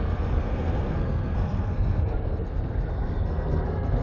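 Autorack freight cars rolling past close by: a steady rumble of steel wheels on the rails.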